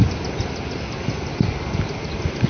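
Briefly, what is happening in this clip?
Handling noise from a phone being carried and moved over a rice field: soft, irregular low thumps and rustling.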